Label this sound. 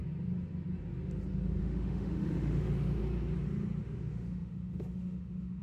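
vehicle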